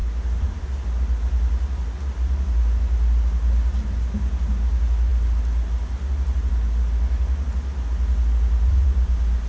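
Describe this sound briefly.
A steady deep rumble that swells and dips slightly, with little else heard above it.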